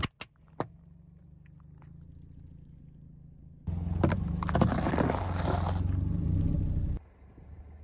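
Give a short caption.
Car engine running as a tyre rolls over objects.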